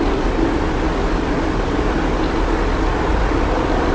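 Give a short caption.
Steady faint background hiss with a low hum, even throughout, with no distinct events.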